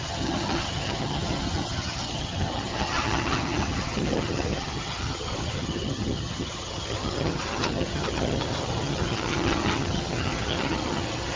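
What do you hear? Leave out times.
High-pressure water jet from a pressure washer spraying steadily onto a motorcycle's bodywork and rear wheel, a continuous hiss of spray.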